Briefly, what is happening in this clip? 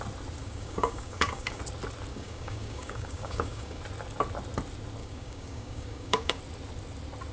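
Pork neck bones blanching in a stainless-steel pot of boiling water: a steady low bubbling rumble.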